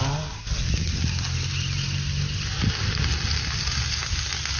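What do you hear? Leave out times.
Shrimp and squid skewers sizzling steadily on a wire grill rack over hot charcoal.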